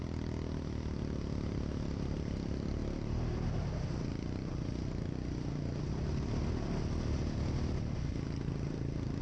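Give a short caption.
ATV engine running under load as the quad drives through mud and standing meltwater, heard from onboard, its note rising and falling with the throttle.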